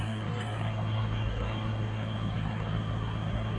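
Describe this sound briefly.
New Holland skid steer's diesel engine idling steadily.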